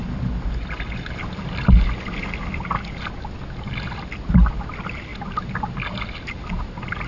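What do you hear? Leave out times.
A kayak being paddled: water lapping at the hull.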